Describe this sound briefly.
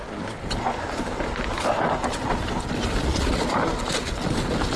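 Mountain bike rolling fast down a dirt singletrack: a steady rush of tyres on loam.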